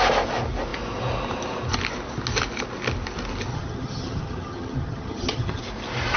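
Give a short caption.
Gloved hands handling a watch presentation box and its contents: cloth-covered fingers rustling and brushing against the box lining, with small clicks and taps.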